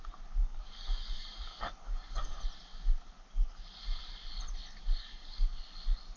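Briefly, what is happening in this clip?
Wind rumbling on the microphone.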